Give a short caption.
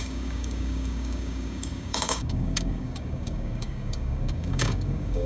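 Inside a moving car: a steady low engine and road hum, with a few short clicks and rattles over it.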